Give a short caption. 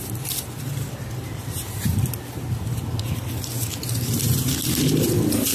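Lemon tree being pruned by hand.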